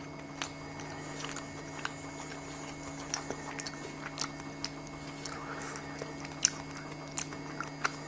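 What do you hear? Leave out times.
A person chewing and biting food close to the microphone, with many small wet mouth clicks, over a steady low hum.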